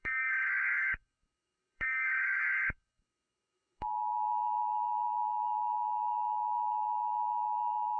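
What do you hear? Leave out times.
Emergency Alert System tones.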